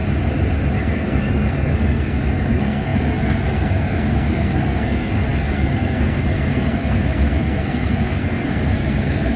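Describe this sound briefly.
Steady low machine rumble with a faint hum underneath, unchanging throughout.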